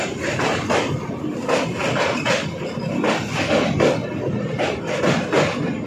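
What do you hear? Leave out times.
Passenger train heard from on board, running with a continuous, irregular metallic clatter and rattle of wheels and coach, the sound of crossing a river bridge.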